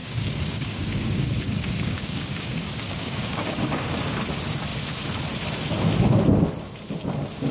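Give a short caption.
Heavy rain falling steadily.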